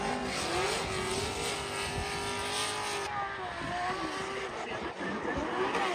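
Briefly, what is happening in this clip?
Drift cars' engines revving hard, the pitch rising and falling again and again, with tyre squeal and noise underneath.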